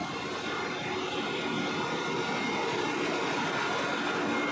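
The onboard engines and machinery of a railway rail grinding machine running in a steady mechanical drone with a few faint held tones, slowly growing louder.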